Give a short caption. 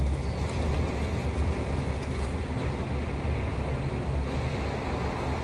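Steady low rumble of motor-vehicle engines, running on evenly without any sharp events.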